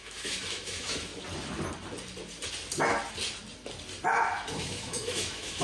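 A dog barking twice, two short sharp barks about a second and a half apart, among a group of dogs playing.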